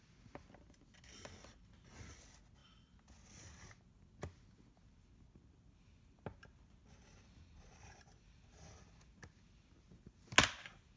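A plastic stylus scratching softly across a toy magnetic drawing board, with handling noise, a couple of sharp clicks, and one loud knock about ten seconds in.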